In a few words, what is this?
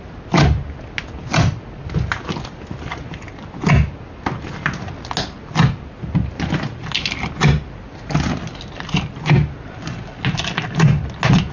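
slime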